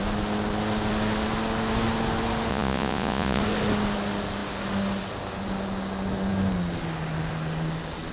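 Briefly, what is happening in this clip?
Electric brushless motor (Turnigy 50-55) spinning a 15x10 APC propeller on a radio-control P-51 Mustang in flight, heard from a camera on the plane: a steady propeller drone with wind rushing over the microphone.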